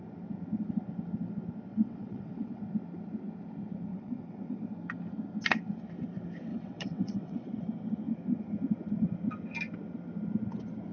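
Steady low background hum, with a few light clicks and taps as a laptop motherboard is handled and set down on the bench, the sharpest about halfway through.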